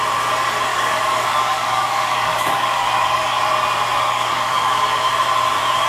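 Studio audience cheering and applauding, heard through a television's speaker as a steady wash of crowd noise.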